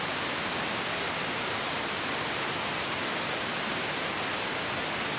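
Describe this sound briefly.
Steady, even hiss like static or white noise, unchanging throughout, with no rotor beat or engine tone to be heard.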